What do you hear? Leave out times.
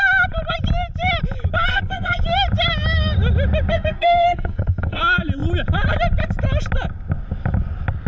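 A man screaming and yelling in fright again and again while dangling on a bungee cord. A heavy low wind rumble on a head-mounted camera's microphone runs under the voice.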